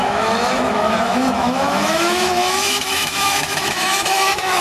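Drift car engine revving, its pitch climbing in several successive pulls, over the hiss of tyres sliding and squealing.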